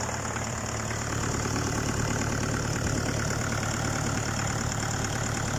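Mitsubishi L200 DiD turbodiesel engine idling steadily as it warms up, just after its first startup with a newly fitted Borg Warner turbocharger.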